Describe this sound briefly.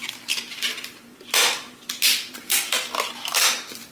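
Latex balloon being stretched and pulled down over a foam die by hand, giving several short, sharp rubbery snaps and handling noises at irregular intervals.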